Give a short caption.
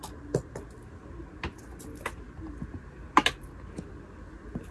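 Cats playing on carpet.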